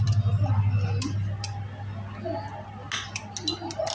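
Sharp clicks and taps of wire, plastic tubing and tools being handled and set down on a tiled floor, a loud click about three seconds in and a quick cluster near the end, over a steady low hum.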